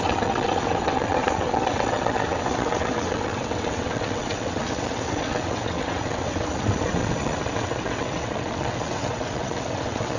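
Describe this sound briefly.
Steady drone of a large river passenger launch's diesel engines running under way.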